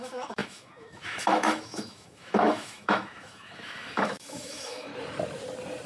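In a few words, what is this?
nail gun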